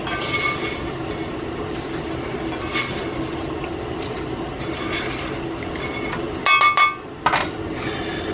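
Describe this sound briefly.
A slotted spatula scraping fried potatoes out of a cast iron skillet and clinking against a plate in repeated scoops.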